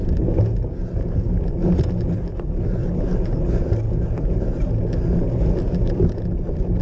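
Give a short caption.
Cyclocross bike ridden over rough off-road ground: a loud, steady rumble of tyres and frame vibration, with frequent short rattles and clicks throughout.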